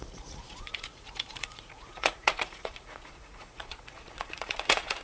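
Hands handling a CD's plastic packaging: scattered light clicks and taps, with a few louder clacks about two seconds in and again near the end.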